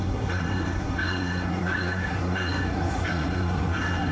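MARC diesel locomotive standing at the platform with its engine idling in a steady low rumble while a bell rings about once every two-thirds of a second, seven strikes in all, as is usual before the train departs.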